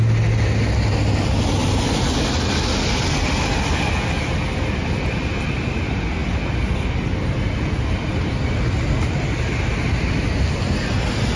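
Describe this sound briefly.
City street traffic on wet pavement.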